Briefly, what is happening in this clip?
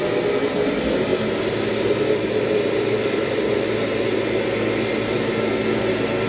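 Kirby upright vacuum running steadily with its carpet shampoo head fitted: an even, loud motor and fan noise.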